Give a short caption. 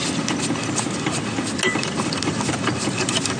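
Scissor jack being cranked up with its hooked steel jack handle.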